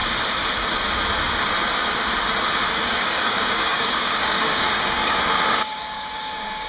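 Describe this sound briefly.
Steam hissing steadily from a standing Italian FS steam locomotive.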